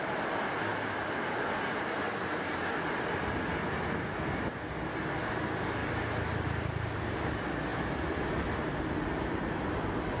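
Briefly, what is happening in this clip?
A passenger train of 25G coaches hauled by an HXD1D electric locomotive passing on the line, its wheels running on the rails in a steady dense rumble.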